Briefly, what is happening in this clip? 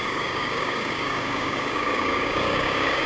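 Motorcycle engine running steadily with a constant hiss, as the bike rides through shallow floodwater.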